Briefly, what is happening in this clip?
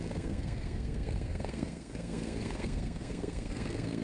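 Fire department rescue helicopter hovering in to land, its rotor making a deep, steady beat.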